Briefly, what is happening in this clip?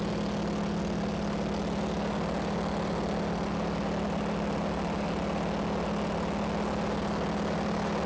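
Nanchang CJ-6A trainer's nine-cylinder radial engine and propeller running steadily in flight, heard from inside the cockpit. It is a loud, even drone with a strong low hum and small shifts in pitch.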